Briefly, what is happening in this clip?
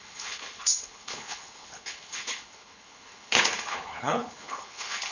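Sharp clicks and handling noises of pliers squeezing quick-splice electrical connectors onto motorcycle indicator wiring.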